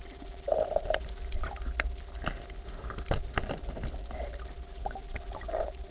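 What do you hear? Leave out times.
Underwater sound picked up by a diving camera: a low rumble of water moving against it.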